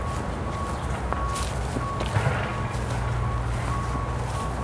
Avenue de la Gare, Goussainville, France - Site 4. Le Crould. chemin. 2
Ateliers Parcours commente Ambiances Avec les habitants de Goussainville le Vieux Village. Hyacinthe s'Imagine. Topoï. Alexia Sellaoui Segal, Ingenieur du son